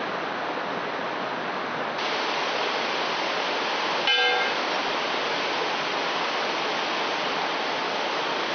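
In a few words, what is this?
river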